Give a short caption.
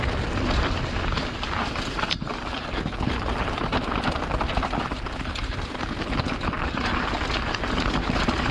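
Mountain bike riding fast down a rocky gravel trail: tyres crunching and rattling over loose stones, with wind on the microphone as a steady low rumble.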